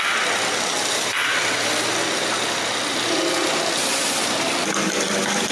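Kitchen knife slicing tomatoes on a wooden chopping board, with two sharp knocks of the blade on the board about half a second and a second in, over a steady mechanical hum. A steady low hum joins near the end.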